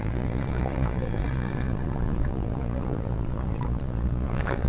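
Seawater lapping and sloshing around an angler wading chest-deep, with some wind rumble on the microphone. A louder splash about four and a half seconds in.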